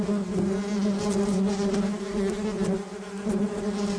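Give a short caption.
A honeybee colony buzzing on the comb: a steady, many-winged hum with its pitch near 200 Hz and overtones above, swelling and dipping in loudness.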